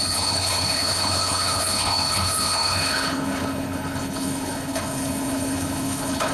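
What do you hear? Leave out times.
Syil X7 CNC milling machine cutting an aluminium bracket under flood coolant: a steady spindle whine with coolant spray as the drill works.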